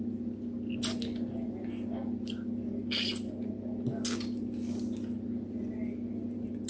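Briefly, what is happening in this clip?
Crab legs being picked apart by hand and eaten: scattered short cracks and clicks of shell.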